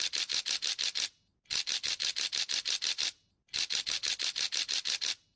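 Camera shutter firing in continuous bursts: three runs of about a dozen rapid clicks each, roughly eight a second, with short pauses between.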